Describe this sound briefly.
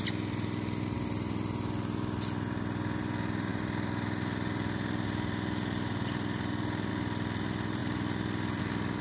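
Small engine of a 3-inch water pump running steadily at low throttle while it fills the tube.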